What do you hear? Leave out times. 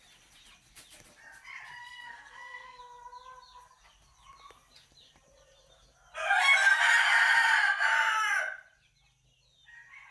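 Young Tre bantam cockerel clucking and calling.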